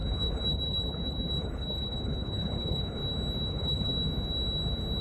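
City bus's low-air-pressure warning buzzer sounding one continuous high-pitched tone while the air system is still filling, over the low rumble of the idling diesel engine.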